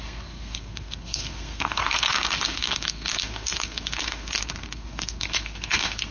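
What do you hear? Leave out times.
Foil-like wrapper on a surprise egg crinkling and tearing as it is unwrapped by hand, in irregular bursts of crackling with short pauses between.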